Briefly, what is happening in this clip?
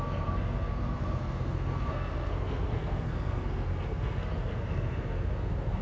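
Diesel-hauled commuter train pulling away down the line.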